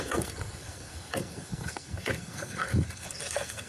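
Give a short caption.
Split hardwood firewood pieces knocking against each other as they are stacked by hand onto a pallet.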